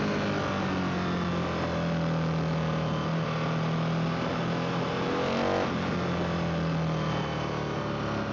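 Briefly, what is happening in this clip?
Mondial motorcycle's engine under way, the revs rising and falling several times as the rider accelerates and changes gear, with wind noise rushing over the microphone.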